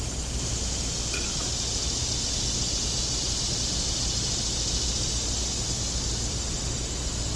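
A steady, high-pitched insect chorus from the summer trees, swelling a little in the middle, over a low steady rumble.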